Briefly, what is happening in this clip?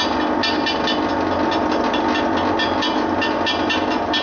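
Stick welder running with a steady, rattling mechanical racket, which the owner puts down to mud dauber nests built on its cooling fan.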